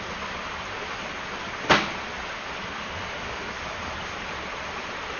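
A single sharp knock about one and a half seconds in, over a steady hiss.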